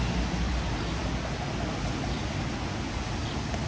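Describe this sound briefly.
Steady outdoor street ambience on a rainy day: an even hiss of rain over a low traffic rumble, with no distinct event standing out.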